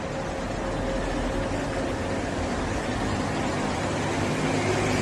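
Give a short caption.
Mexico City Metro Line 8 rubber-tyred train starting to pull out of the station.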